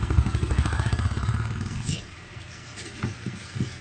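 An engine running with a fast, even pulsing beat, which stops abruptly about halfway through. After that come only faint scattered clicks and knocks.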